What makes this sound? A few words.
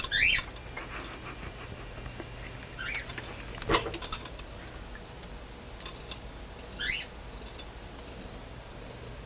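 chirp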